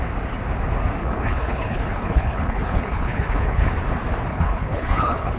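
Steady rushing of turbulent, foaming water below a dam's spillway, a constant deep noise with no breaks.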